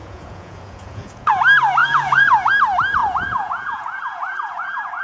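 Ambulance siren in a rapid yelp, its pitch sweeping up and down about four times a second; it starts abruptly about one and a half seconds in over low wind noise.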